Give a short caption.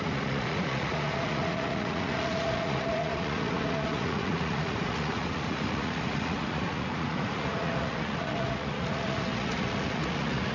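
Motorcycle engine running at road speed under wind and road noise, its pitch shifting a little as the rider changes throttle.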